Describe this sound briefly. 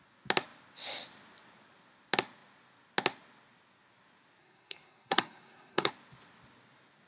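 Computer mouse clicking: about eight sharp single clicks at irregular intervals.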